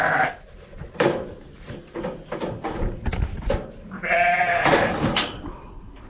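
Sheep bleating twice: a short bleat at the start and a longer one about four seconds in, with light knocks and rustling in between.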